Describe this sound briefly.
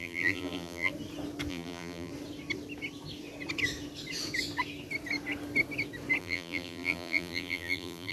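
Young chickens peeping.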